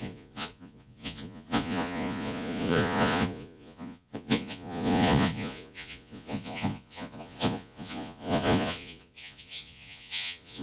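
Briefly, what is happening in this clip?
Hands handling a cardboard shipping box on a tabletop: irregular knocks, taps and rustling scrapes of cardboard.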